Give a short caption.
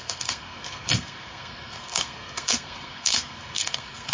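Fingers and nails tapping and clicking on a phone's glass screen and a plastic screen-protector alignment frame while a dust-removal sticker is handled: irregular light clicks.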